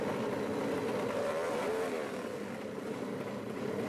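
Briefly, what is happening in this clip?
Several modified drag-race motorcycle engines running loudly together.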